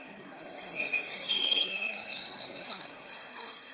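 MBTA Orange Line subway train rolling slowly into the station platform, a steady rumble of the cars with a high, wavering metallic squeal setting in about a second in as it slows.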